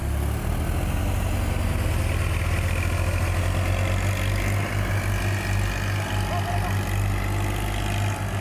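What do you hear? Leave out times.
Two diesel tractor engines running under heavy load as one tows a Massey Ferguson tractor out of deep paddy-field mud.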